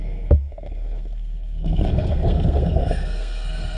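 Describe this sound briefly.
A diver breathing underwater through a regulator: several uneven breath cycles, hiss alternating with lower bubbling rumble. A few sharp knocks come in between.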